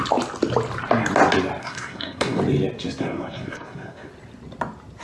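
Plastic water bottle clicking and crackling as it is handled, then a bathroom faucet is turned on about four and a half seconds in and water runs steadily into the sink.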